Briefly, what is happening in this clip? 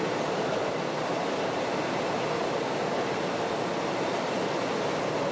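Steady, loud mechanical rushing noise, even throughout with no knocks, starts or changes.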